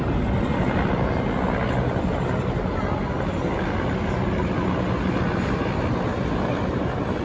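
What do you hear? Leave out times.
Military helicopters flying overhead in formation, a tandem-rotor CH-47 Chinook among single-rotor helicopters.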